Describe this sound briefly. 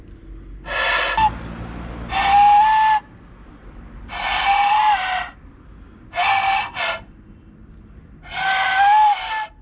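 Bamboo bansuri flute blown by a beginner.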